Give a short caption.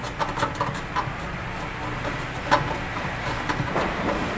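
Small clicks and scratching of bare copper speaker wire being worked into the speaker binding posts of a Konzert AV-502B amplifier, with a few sharper clicks.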